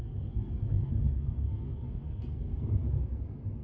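Light-rail car running, heard from inside the passenger cabin: a steady low rumble as it pulls away from the stop and gathers speed, with one brief sharp click about two and a half seconds in.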